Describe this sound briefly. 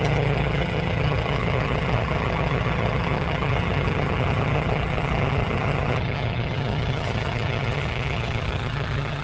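Yanmar EG83Y tractor's diesel engine running steadily while ploughing.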